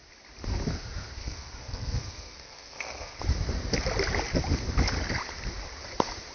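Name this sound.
water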